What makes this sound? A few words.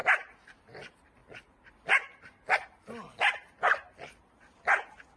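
dog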